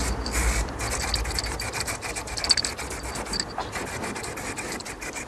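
Aerosol can of clear lacquer spraying onto steel horseshoes in short, faint bursts of hiss with brief pauses between them.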